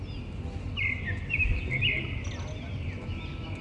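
Small birds chirping in quick, repeated short calls, loudest between one and two seconds in. Soft low thumps come from a plastic Godzilla figure being handled.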